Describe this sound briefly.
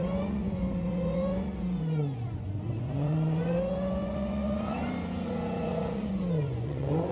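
Dodge Challenger SRT Hellcat's supercharged 6.2-litre V8 held at high revs in a burnout on thin buggy wheels.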